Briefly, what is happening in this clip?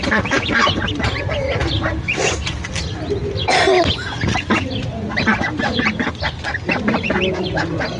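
Goslings peeping as they peck at fresh green leaves.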